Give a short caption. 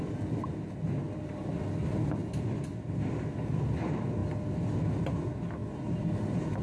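Steady mechanical rumble and hum of a meat-cutting room's machinery, with a faint steady tone, running under occasional clicks and scrapes of a boning knife on lamb and the cutting board.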